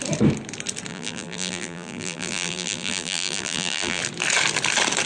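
Foil wrapper of a Topps Chrome or Bowman Chrome baseball card pack being torn open and crinkled by gloved hands. It is a crackling rustle that grows louder around the middle.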